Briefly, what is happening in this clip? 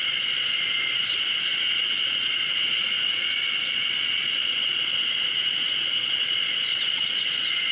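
Steady insect chorus in summer forest: an unbroken high-pitched drone that holds one pitch, with a fainter tone just below it.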